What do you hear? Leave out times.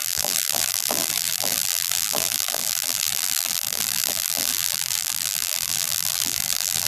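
Chopped onion sizzling in hot oil in a kadhai on high heat, being stirred with a spatula that taps the pan now and then.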